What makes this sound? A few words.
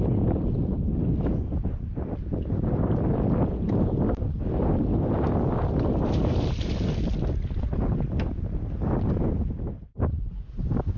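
wind noise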